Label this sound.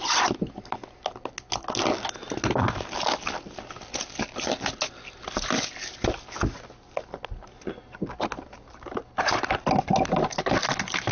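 plastic wrapper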